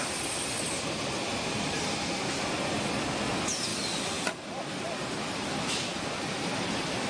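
Semi-automatic multi-roll toilet-paper packing and sealing machine running, with steady mechanical noise. About four seconds in, a short loud hiss of compressed air from its pneumatic cylinders cuts off abruptly.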